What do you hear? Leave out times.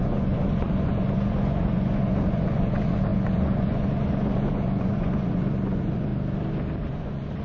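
Yamaha MT-07 parallel-twin motorcycle engine running at a steady cruising speed with wind and road noise, heard from the rider's helmet camera.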